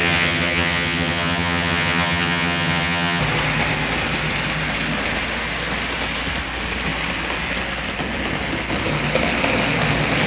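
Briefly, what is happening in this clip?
HO-scale model diesel locomotive and hopper cars running on the track.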